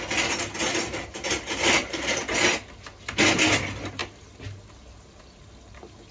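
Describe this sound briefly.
Metal spoon stirring and scraping in a nonstick wok of frying fritters.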